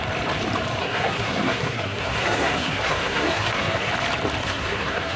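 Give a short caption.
Two people wading through shallow water in a flooded field, their legs splashing with each stride.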